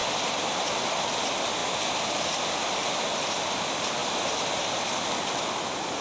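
The Moselle river in heavy flood: fast, high white water rushing steadily over its bed.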